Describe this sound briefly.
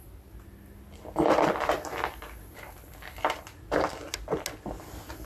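Footsteps crunching over debris on a floor.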